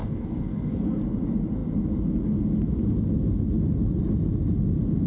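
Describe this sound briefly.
Cabin noise of a Boeing 737-800 heard from a window seat over the wing: the steady rumble of its CFM56 turbofan engines.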